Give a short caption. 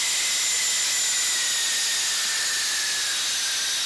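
Steady cockpit noise of a small aircraft in flight: engine and airflow hiss.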